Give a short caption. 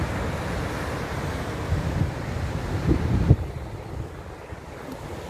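Wind buffeting the microphone over the steady wash of sea surf breaking on rocks below.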